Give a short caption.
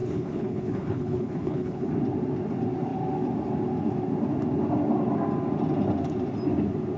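Seibu 001 series Laview limited express train running at speed.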